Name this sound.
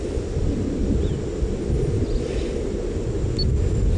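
wind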